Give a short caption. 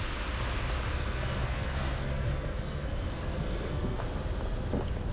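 Wind buffeting the microphone on a car driving over snow-covered streets: a steady low rumble with tyre and road noise.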